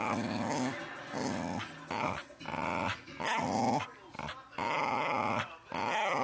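Dog growling in several drawn-out, wavering bouts with short breaks between them; a playful, 'talking' growl rather than a bark.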